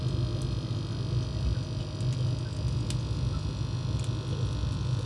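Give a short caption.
Wood fire burning in the open firebox of a solid-fuel boiler: a steady low rumble.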